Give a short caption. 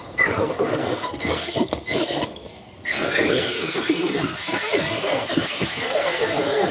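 Axial Ryft RBX10 RC rock bouncer's electric motor and drivetrain whining in bursts as the throttle is worked, the pitch wavering up and down, with tires scrabbling and knocking on rock as it climbs a rock ledge.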